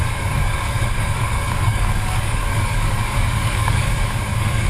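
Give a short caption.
Mercedes-Benz C280 heard from inside the cabin at track speed: steady engine drone with tyre and road rumble.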